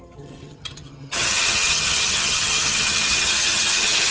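A power tool runs steadily with a loud hissing whir, starting suddenly about a second in and holding without a break.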